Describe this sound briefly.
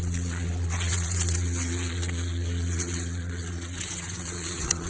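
A steady low engine-like drone that swells and eases, with crisp crackling rustles of radish leaves being brushed and handled; the leaves sound almost like plastic.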